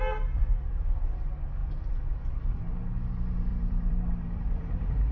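Steady low engine and road rumble of a bus heard from inside the passenger cabin, with a short vehicle-horn toot just after the start.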